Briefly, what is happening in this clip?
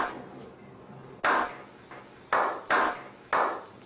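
A slow clap.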